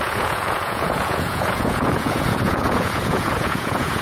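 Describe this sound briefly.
Wind rushing on the phone microphone over the steady wash of low surf on a flat beach.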